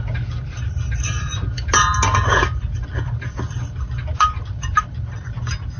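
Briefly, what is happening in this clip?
Hammond Bichronous clock mechanism being handled and slipped back into its housing: scattered irregular clicks and short bursts of scraping and rattling, with a faint steady low hum underneath.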